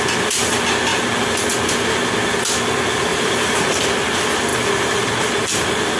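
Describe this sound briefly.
Kitchen utensils and dishes clinking while ground beef is added to the kibbeh mix.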